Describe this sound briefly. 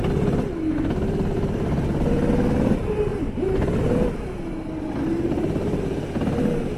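Go-kart engine heard from on board the kart, its pitch rising and falling through the corners.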